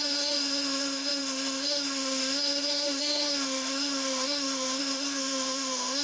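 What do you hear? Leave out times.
Belt grinder running while a steel spike is ground against its belt: a steady motor whine with a hiss of abrasive on metal, the pitch dipping slightly now and then as the steel is pressed in.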